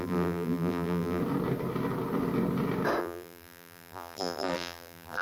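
Butane catalytic gas heater burning with a faint steady hum and hiss, which cuts off abruptly about halfway through, followed by a few faint sharp clicks.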